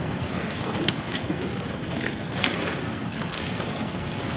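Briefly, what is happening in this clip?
Small lake waves washing against a rocky shore, with wind on the microphone and a few small clicks.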